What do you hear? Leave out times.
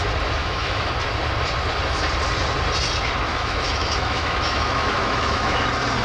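Freight train cars rolling slowly past, a steady rumble of steel wheels on rail with scattered clicks.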